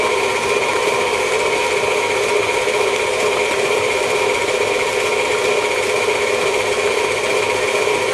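KitchenAid tilt-head stand mixer running at a steady speed, its motor giving an even whine as the flat beater works eggs into thick choux pastry dough.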